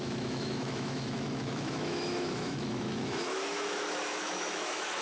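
Flat-bottom boat's engine running loud. Its pitch climbs about two and a half seconds in and then holds higher, while the deep low rumble falls away.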